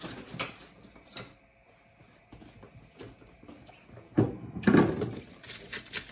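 Fish pieces being handled on a wooden cutting board in a stainless steel sink: light knocks, then a few heavy thumps about four seconds in. Then the tap is turned on and water runs and splashes onto the fish, which is being washed of blood.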